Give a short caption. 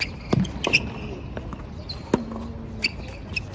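Tennis rally.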